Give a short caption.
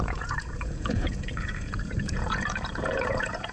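Muffled underwater sound from a speargun-mounted camera: water rushing and bubbling as a freediver moves.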